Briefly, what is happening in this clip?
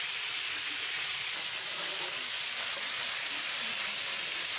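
Marinated chicken pieces dropped into hot oil in a large iron pan.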